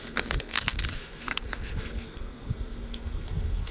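Packaging being handled and worked at by hand: scattered sharp clicks and crackles over low bumps and rumble close to the microphone, with a thin low hum running underneath.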